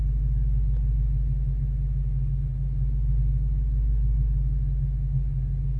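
Ford Mustang GT's 5.0-litre V8 idling, a steady low rumble heard from inside the cabin.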